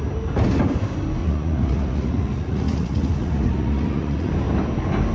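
R46 subway car running along the track. A rising motor whine fades out at the start, a loud clunk comes about half a second in, and then there is a steady rumble with occasional clicks of the wheels over rail joints.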